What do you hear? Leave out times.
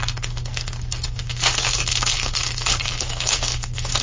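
Plastic trading-card pack wrapper being torn open and crinkled by hand.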